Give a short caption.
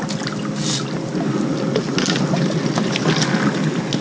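Kayak paddled quietly through shallow flooded brush: faint paddle dips and water drips with scattered small clicks and ticks, all very quiet.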